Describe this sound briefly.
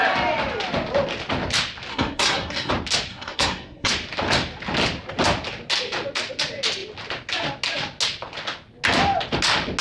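Step team stepping.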